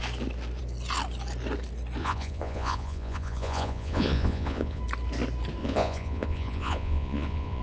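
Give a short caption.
Crunchy hospital (nugget) ice being bitten and chewed close to the microphone.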